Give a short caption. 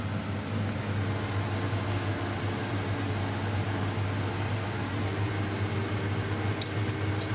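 Hot oil sizzling steadily as pieces of cracker dough deep-fry in a stainless-steel saucepan.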